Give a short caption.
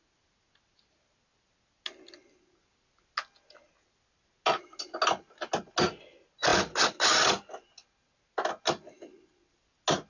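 Cordless power tool running in short bursts, driving out 12 mm bolts on a Honda EU3000is generator, with sharp metallic clattering.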